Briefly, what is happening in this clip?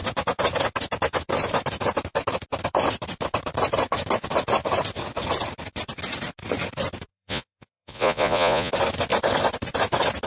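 Marker pen scratching faintly on paper as a line of text is handwritten, in many quick short strokes with a few brief pauses where the pen lifts.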